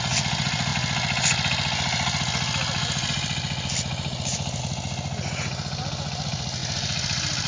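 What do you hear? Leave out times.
Power tiller engine running steadily with a low, even hum.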